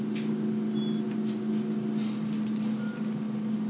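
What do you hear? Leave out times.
Steady low electric hum, like an appliance or fan running.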